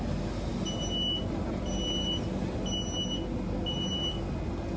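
MRT door warning chime: four short, high beeps about a second apart, over the steady low hum of the stopped train and station.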